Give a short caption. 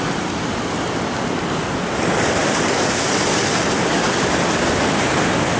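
Caribbean Sea surf breaking on rocks and a seawall: a continuous rush of waves that swells and eases, with wind buffeting the microphone.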